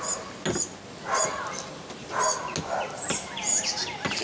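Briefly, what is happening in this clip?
Pestle knocking and grinding in a mortar as wood sorrel is crushed.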